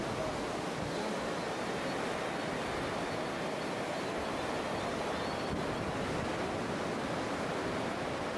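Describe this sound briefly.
Steady wash of ocean surf breaking on a sandy beach, with wind buffeting the microphone.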